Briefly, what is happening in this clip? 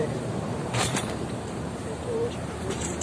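Light handling of a wooden pole frame.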